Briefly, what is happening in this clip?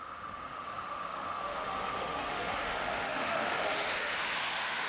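Passenger train hauled by a PKP InterCity EP09 electric locomotive passing at speed.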